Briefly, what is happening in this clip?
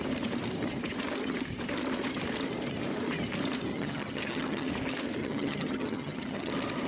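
Mountain bike riding fast down a dirt singletrack trail: a steady rush of tyres rolling over dirt and rocks, with frequent rattles and clicks from the bike over the rough ground.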